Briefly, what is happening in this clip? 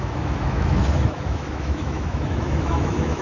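Steady low rumble of road traffic from the highway below.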